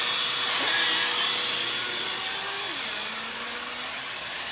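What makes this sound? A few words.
vacuum cleaner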